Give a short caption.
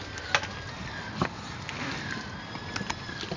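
Kitchen knife slicing raw beef on a round wooden chopping board, with a few sharp knocks as the blade meets the wood.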